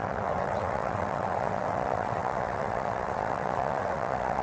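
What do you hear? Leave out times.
Steady distant rumble of city traffic over open ground.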